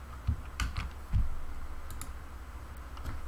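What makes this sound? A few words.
computer keyboard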